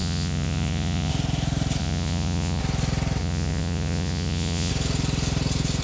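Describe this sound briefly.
An engine running steadily at one constant speed throughout, with a faint steady whine on top.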